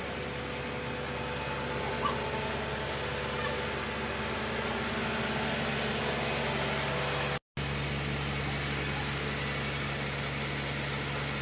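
XCMG QY25K5-I truck crane's diesel engine running steadily with a low, even hum. The sound cuts out for an instant about seven and a half seconds in, then carries on.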